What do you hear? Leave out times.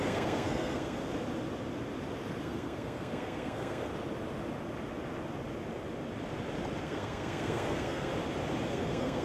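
Ocean surf breaking and washing up a sandy beach.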